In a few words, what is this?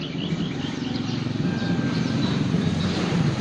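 vehicle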